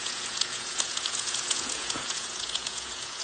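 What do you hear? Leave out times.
Marinated meat sizzling on the grill plate of a SEAAN 2-in-1 electric grill.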